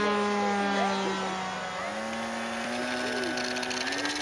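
Model glider's nose-propeller motor running steadily, then stepping up in pitch twice, about halfway through and near the end, as it is throttled up for the takeoff roll.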